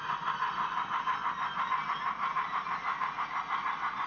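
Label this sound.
model locomotive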